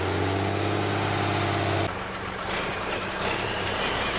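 Semi-truck diesel engine pulling a loaded flatbed trailer, running under throttle with a steady note, then easing off to a quieter idle about two seconds in.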